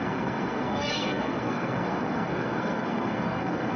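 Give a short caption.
Marker pen writing on a whiteboard.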